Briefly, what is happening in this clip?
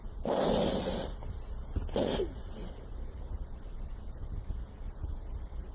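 A man breathing heavily.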